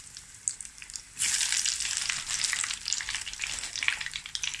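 Feta and jalapeno pastry pockets deep-frying in hot oil in a stainless steel pot: a steady sizzle with small crackling pops. It is softer for about the first second and a half, then louder.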